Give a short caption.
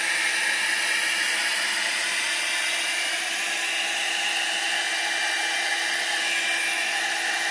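Revlon hot air brush tool running on its cool setting (high airflow, low heat): a steady blowing hum with a high whine.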